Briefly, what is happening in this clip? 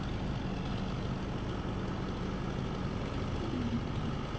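An engine running steadily.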